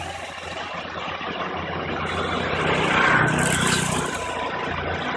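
Mahindra DI diesel tractor engine running steadily while the tractor spreads fertiliser, growing louder about three seconds in and easing off again.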